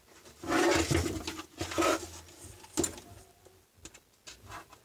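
A metal UPS case being moved and turned on a wooden workbench: two rough sliding, rustling noises about half a second in and again a second later, a sharp knock soon after, then a few light taps.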